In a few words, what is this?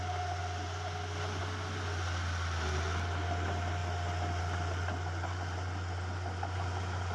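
bulldozer engine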